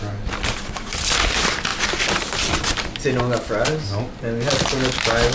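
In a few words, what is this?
paper bag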